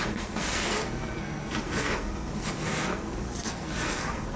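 Kitchen knife dicing tomato on a plastic cutting board: a series of irregular cutting strokes and scrapes against the board.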